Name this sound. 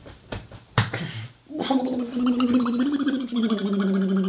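human voice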